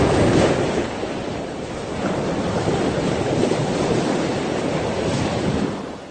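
Small waves washing onto a sandy beach, with wind on the microphone; the sound fades out near the end.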